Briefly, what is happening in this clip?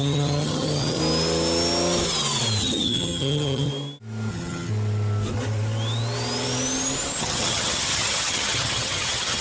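Turbocharged engine fitted with an HKS GT6290 turbo being revved.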